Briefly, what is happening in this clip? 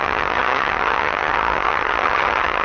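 Opera house audience applauding steadily, with a few faint calls from the crowd over it.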